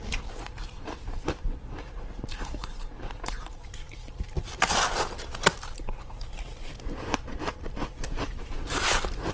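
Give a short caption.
Close-up crunching and chewing of crumbly frozen ice, a steady crackle of bites, with a metal spoon scraping through the ice in a plastic tub.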